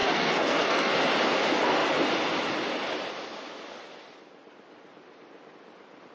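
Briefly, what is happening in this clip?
Steam locomotive working a train.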